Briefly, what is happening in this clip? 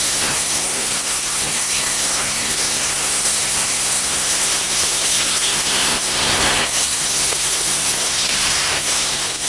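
Wood lathe with a hand-held turning tool cutting into a spinning red mallee burl bowl blank, a steady hiss of wood being cut, with scattered short ticks.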